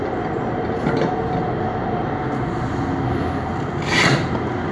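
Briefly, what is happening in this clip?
Hand-lever sugarcane sett cutter chopping cane stalks into seed pieces, each stroke a sharp chop.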